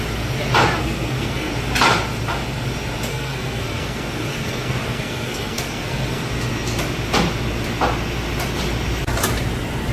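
Fast-food restaurant ambience: a steady low hum of ventilation with scattered knocks and clatters from the kitchen and counter. The two loudest knocks come about a second and two seconds in.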